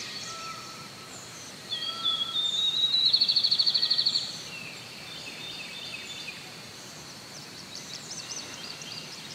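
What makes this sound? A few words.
bird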